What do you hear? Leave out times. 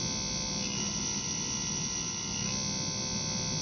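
Small liquid-circulation pump and ultrasonic probe running in a water-filled acrylic tank.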